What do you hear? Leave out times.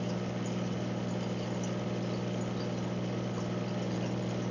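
Aquarium pump running: a steady low hum with water trickling and bubbling faintly over it.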